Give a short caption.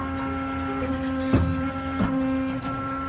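Hydraulic power unit of a 250-ton scrap metal baler running with a steady whine, its electric motor driving the hydraulic pump.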